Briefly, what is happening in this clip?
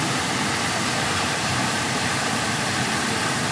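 Steady rushing of a small waterfall pouring into a pool, with faint voices of adults and children bathing in it.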